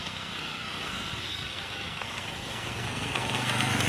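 Motorcycle engine running as the bike rides toward the listener, growing louder over the last second.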